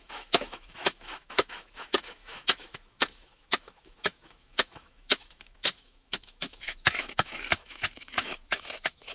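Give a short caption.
A metal blade chopping into hard, dry, stony soil.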